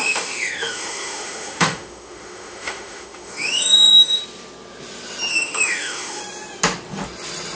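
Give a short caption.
A door creaking on its hinges in drawn-out squeals that slide down in pitch, with several sharp knocks in between.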